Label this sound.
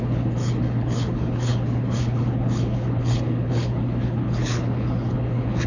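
marker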